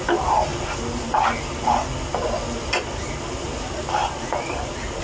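A black plastic spatula stirring and scraping a thick, wet chicken and vegetable mixture in a nonstick frying pan, in short uneven strokes, with a sharp tap against the pan about two and a half seconds in. The milk and cornflour sauce is being worked into the filling over low heat.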